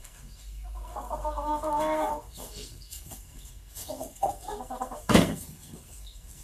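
Bantam hen in a nest box clucking: one drawn-out call about a second in, then a few shorter calls. A single sharp knock just before the end is the loudest sound.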